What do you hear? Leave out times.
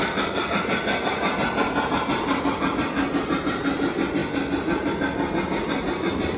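O scale model coal train rolling past on three-rail track: a steady rolling rumble with an even, fast rhythm of wheels clicking over the rail joints as the loaded hopper cars go by.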